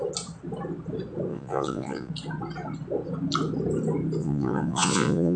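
Close-up eating sounds: wet chewing and smacking, with a few sharp crunches of Oishi Shrimpon prawn crackers, the loudest about four and a half seconds in. A steady low hum runs underneath.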